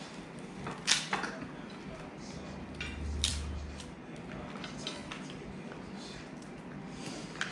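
A few light clicks and clinks of dishes and utensils at a meal, about three sharp ones among softer handling noises.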